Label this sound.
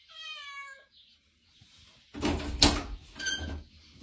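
cat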